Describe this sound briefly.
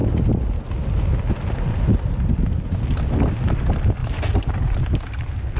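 Wind buffeting the microphone and mountain bike tyres rumbling over a rough dirt trail during a fast descent, with frequent clattering knocks from the bike over bumps.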